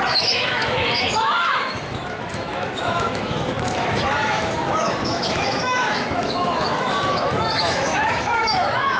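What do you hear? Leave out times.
A basketball being dribbled and bounced on a plastic tile court during a game, under continuous shouting and chatter from players and spectators in a large hall.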